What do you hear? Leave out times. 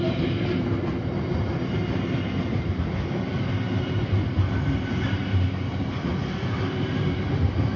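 Container freight train's wagons rolling past close by: a steady rumble and clatter of wheels over the rails, with a faint high squeal from the wheels and sharper clicks as the bogies cross rail joints.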